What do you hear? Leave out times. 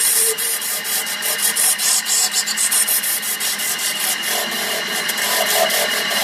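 Turning tool cutting into spinning wood on a wood lathe, shavings tearing off with a steady rough scraping.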